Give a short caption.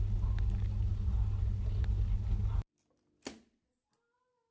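V-Zug Adora N dishwasher running its wash cycle, heard from inside the foam-filled tub as a steady low rumble of pump and spraying water.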